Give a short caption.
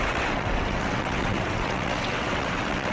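Wind buffeting the microphone over rushing sea water, with the faint low drone of a ship's engine underneath.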